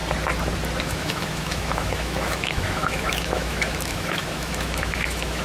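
A cat chewing a raw chicken back, with irregular sharp crunches as her teeth break the bone.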